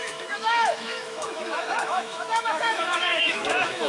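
A mixed flock of sheep and goats bleating, many calls overlapping. A loud call falls in pitch about a second in, and the calls grow thicker toward the end.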